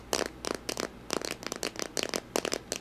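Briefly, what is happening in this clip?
Close-up ASMR tapping and scratching right at the microphone.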